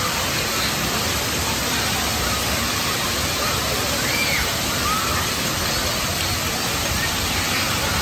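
Steady rush of water from a water-park splash pad's spray jets and fountains, with a few faint voices calling out over it.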